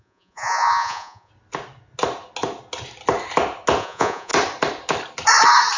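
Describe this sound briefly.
Knife chopping fresh mint on a plastic cutting board.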